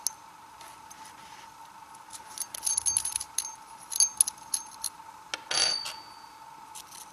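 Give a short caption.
Metal body of a Trustfire F22 LED flashlight being handled and twisted apart: scattered light metallic clicks, taps and clinks.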